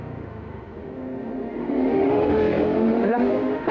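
Motorcycle engine sound swelling from about a second in to a peak a little past halfway, then easing off, as a bike comes close by on the street.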